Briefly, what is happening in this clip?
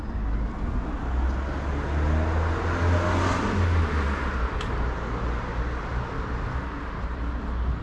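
A motor vehicle passing close by on a city street.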